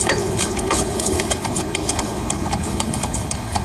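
Metallic clicks and ticks from a hydraulic hand pump and press cylinder being pumped to press a new wheel bearing into a steering knuckle. Two sharp clicks come in the first second, then fainter scattered ticks, over a steady low hum.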